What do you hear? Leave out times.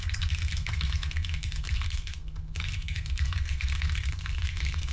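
Fast continuous typing on a Ciel60 custom 60% mechanical keyboard with broken-in, lubed Hyperglide Cherry MX Brown tactile switches on a polycarbonate plate, PBT keycaps and no foam.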